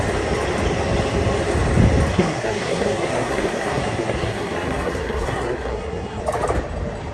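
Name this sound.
train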